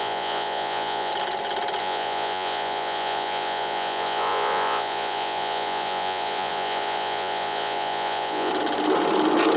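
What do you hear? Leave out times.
A cine-film projector running with a steady whirring hum.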